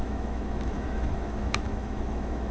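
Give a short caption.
A steady low hum.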